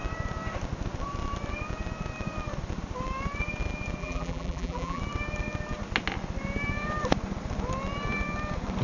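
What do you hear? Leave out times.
Recorded cat meows played back through computer speakers.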